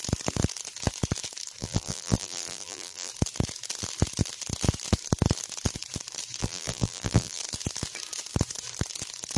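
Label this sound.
roasting seeds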